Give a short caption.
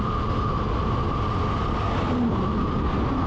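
Motorcycle cruising at a steady speed: an even engine drone mixed with wind noise on the microphone, with no gear changes or revving.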